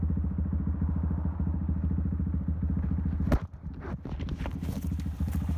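Honda Grom's single-cylinder engine running steadily through a Zoom full-loop stainless exhaust, picked up from inside a leather jacket pocket. About three seconds in, a sharp knock; the engine then sounds quieter under scattered knocks and rustling as the phone moves about.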